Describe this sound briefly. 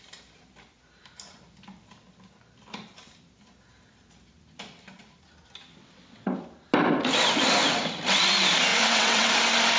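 A few light handling clicks.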